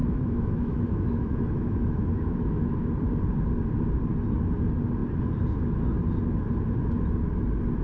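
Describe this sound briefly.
Cabin noise of a Boeing 737 MAX 8 taxiing, heard from a window seat beside its CFM LEAP-1B engine at low taxi power: a steady hum with a few steady whining tones over a low rumble.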